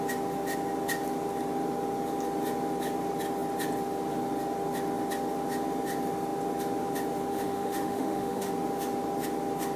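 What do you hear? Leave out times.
Freshly sharpened single-bevel yanagiba knife paring a continuous thin sheet from a daikon radish (katsuramuki), the edge giving irregular small crisp ticks as it works through the flesh. A steady electrical hum runs under it.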